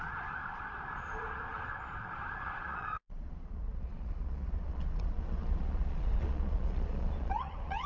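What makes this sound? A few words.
siren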